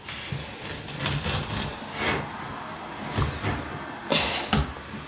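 Spatula cutting and prying into a pan of crunchy set cornflake bars in a glass baking dish: faint crunching and scraping in several short strokes about a second apart.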